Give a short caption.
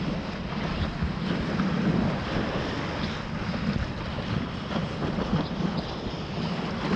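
Water rushing and splashing around a surfboard riding a wave, heard close on a board-mounted action camera, with wind buffeting the microphone.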